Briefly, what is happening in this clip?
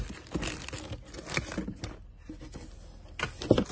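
Cardboard shipping box being unboxed by hand: flaps pulled open and cardboard scraping and rustling, with irregular sharp knocks.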